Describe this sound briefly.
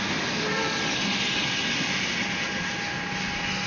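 Comeng electric multiple-unit suburban train running past, a steady rolling rumble of wheels on rail with whining traction-motor tones that slowly fall in pitch as it draws away.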